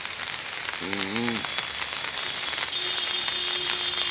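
Light rain pattering on hard surfaces, a steady hiss full of small drop ticks. A short voice sound about a second in, and a faint steady tone in the second half.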